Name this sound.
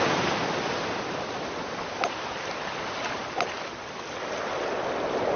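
ambient noise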